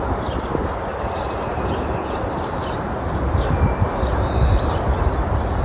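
Small birds chirping, several short chirps a second, over a steady rushing background with wind rumble on the microphone. About four and a half seconds in, one brief, clearer call stands out.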